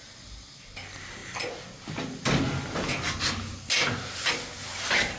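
A door being opened, with rustling and a few sharp clicks and knocks as someone comes in.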